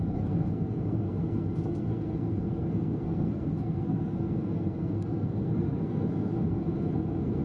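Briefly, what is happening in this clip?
Steady cabin noise inside a Boeing 777-200ER descending on arrival: a low, even rumble of its twin turbofan engines and the airstream over the fuselage, with a few faint ticks.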